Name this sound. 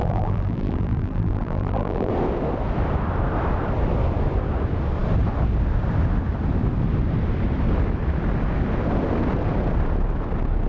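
wind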